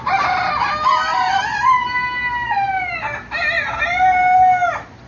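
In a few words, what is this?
bird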